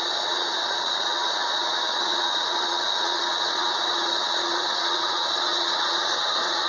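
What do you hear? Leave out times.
Steady mechanical drone of boat engines on the river, with a faint steady hum and a bright hiss.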